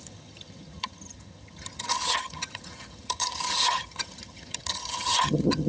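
A kitchen knife slicing a red onion into rings on a plastic cutting board: four slow cuts about a second and a half apart, each a crisp crunch through the onion ending in a sharp knock of the blade on the board.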